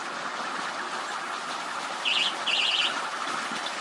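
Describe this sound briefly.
Ride-on miniature railway train running along the track: a steady rumble of small wheels on the rails with occasional clicks.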